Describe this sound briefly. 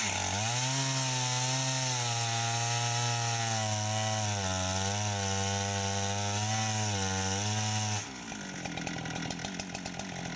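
Husqvarna 395XP two-stroke chainsaw on an Alaskan mill with a 4-foot bar, running at full throttle as it rips a slab lengthwise through a log, its pitch wavering slightly under load.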